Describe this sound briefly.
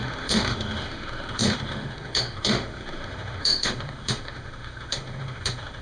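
Two metal Beyblade spinning tops whirring on the plastic floor of a Beyblade stadium, broken by sharp clacks of impacts as they hit.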